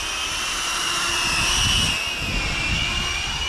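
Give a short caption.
Cinewhoop FPV drone's motors and ducted propellers whining in flight, the pitch wavering up and down with throttle. Wind buffets the microphone in a few low thumps.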